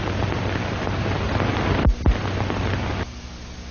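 Surface noise of an old optical film soundtrack: steady hiss and crackle with a faint low hum and scattered clicks, and two loud pops about two seconds in. Near the end it drops to a fainter hiss.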